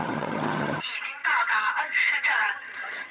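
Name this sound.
train, voice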